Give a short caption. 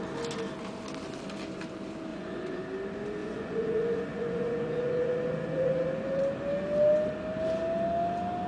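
Bogdan trolleybus's electric traction drive whining as it pulls away and gathers speed, heard from inside the cabin.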